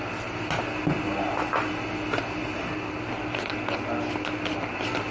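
Spice containers being handled and set down: two sharp knocks about half a second in, then scattered lighter clicks and ticks as the next spice container is opened, over a low steady hum.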